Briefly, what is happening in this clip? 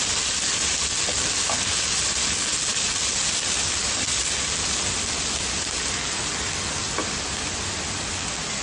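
Chopped onions frying faintly in a granite-coated nonstick wok, a steady sizzle under light scraping taps of a wooden spatula stirring them.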